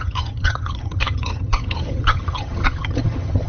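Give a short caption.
Spearmint gum chewed close to the microphones.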